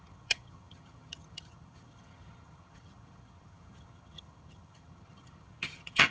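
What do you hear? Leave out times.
Plastic Lego bricks handled and pressed together by hand.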